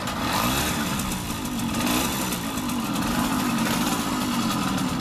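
ZIF-77 moped's freshly rebuilt two-stroke engine catching and running, revved up and down several times. It has a new piston and is still being run in, so it does not pull hard yet.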